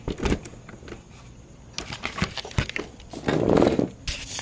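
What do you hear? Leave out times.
Irregular plastic and metal clicks, knocks and scrapes of a 5.25-inch optical drive being handled and pushed into a computer case's drive bay.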